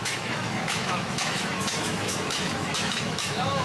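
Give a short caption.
Busy street-food stall ambience: a steady din of crowd chatter and passing traffic.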